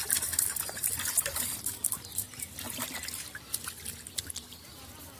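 Water trickling and splashing off a cast net as it is hauled out of a river, with caught fish splashing in the net. The irregular splashes come thick at first and thin out toward the end.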